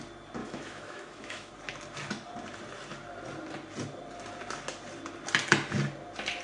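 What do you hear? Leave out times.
Fluffy slime made of glue and shaving foam being pressed and kneaded by hand, giving off sharp popping clicks from trapped air.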